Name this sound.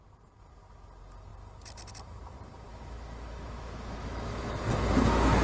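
diesel locomotive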